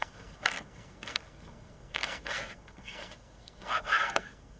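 Broad kitchen knife blade scraping and sliding sprats across a wooden cutting board in several short strokes, the longest about four seconds in, with a sharp click at the very end.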